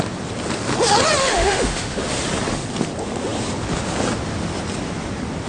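A zipper being pulled open in two strokes: a short, quick pull with a falling whine at the start, then a longer pull about a second later, followed by faint rustling.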